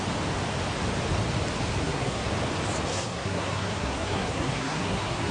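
Strong wind buffeting the microphone: a steady rushing noise with a deep, uneven rumble.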